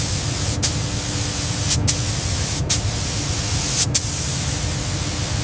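Paint spray gun hissing, starting suddenly about a third of half a second in and broken by four short breaks about a second apart.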